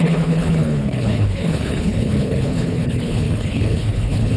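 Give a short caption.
Subaru race car's engine heard loud inside the stripped, roll-caged cabin under hard driving, its pitch holding, stepping down and climbing again as it revs through the gears.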